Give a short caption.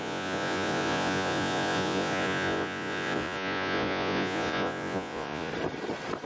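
A motor engine running with a steady drone that holds at an even level throughout.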